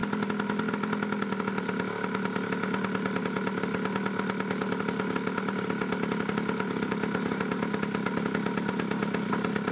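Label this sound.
model engine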